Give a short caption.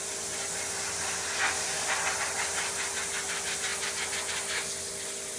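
Pressure washer jet blasting a weathered wooden lattice fence to strip it before refinishing: a steady loud hiss of high-pressure water over the machine's steady hum, swelling louder a few times as the spray works the wood.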